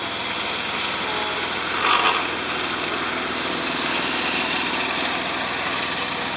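Small tandem asphalt roller's diesel engine running steadily as the roller drives past on fresh asphalt, with other paving machinery running behind it. A brief louder sound breaks in about two seconds in.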